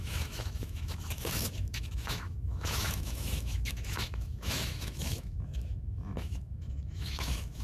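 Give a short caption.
Scratchy rustling in irregular bursts close by.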